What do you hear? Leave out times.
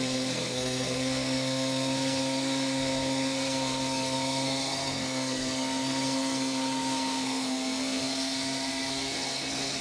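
Power tools running loudly and steadily, a constant motor hum and hiss that holds without a break.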